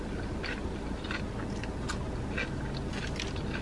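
Close-up chewing of crunchy nacho tortilla chips: a run of small, irregular crunches over a steady low rumble.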